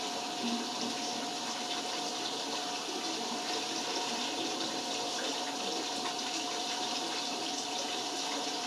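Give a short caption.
Water running steadily while hair dye is rinsed out of hair, with a faint steady tone through the rush of water.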